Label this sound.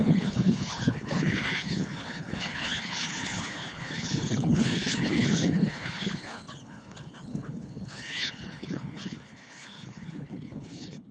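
tern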